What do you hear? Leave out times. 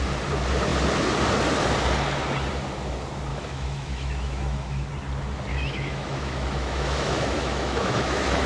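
Small waves breaking and washing up over a sandy, seaweed-covered shoreline.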